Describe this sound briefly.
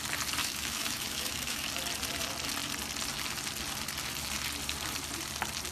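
Mashed beans frying in pork lard with onion in a skillet, sizzling steadily while a spatula stirs them.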